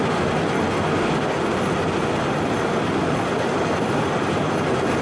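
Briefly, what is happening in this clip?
Large lathe deep-hole boring a long Inconel 625 bar under flood coolant: a loud, steady machining noise of the cut and the spinning work, with coolant splashing and chips clattering.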